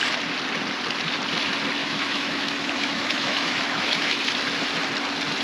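Steady wash of sea water around a boat's hull, with a steady low engine hum underneath.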